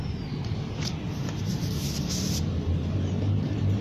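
Kittens biting and chewing young wheat grass sprouts, with a few short crisp crunching clicks about a second in and again around the middle. Under it runs a low rumble that grows louder towards the end.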